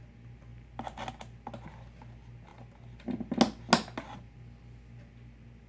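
Quick clicks and taps in two short clusters, about half a second in and, louder, around three and a half seconds in, over a faint steady low hum.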